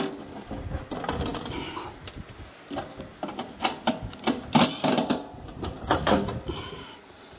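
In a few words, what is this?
drill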